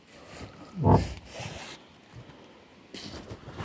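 A short hummed "mm-hmm" grunt about a second in, with rustling handling noise as the phone is moved around.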